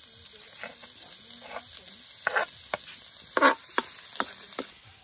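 Minced garlic sizzling in hot oil in a steel wok, with a wooden spatula scraping and knocking against the pan as it stirs. The knocks come about ten times, the loudest about three and a half seconds in.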